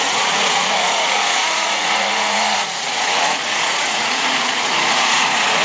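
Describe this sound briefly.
Several demolition derby cars' engines running and revving together, their pitch rising and falling over a loud, dense mechanical din.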